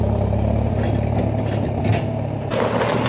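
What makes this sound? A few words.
tractor engine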